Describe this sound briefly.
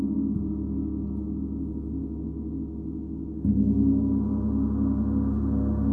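32-inch Paiste Symphonic gong ringing in a dense, sustained low wash of tones.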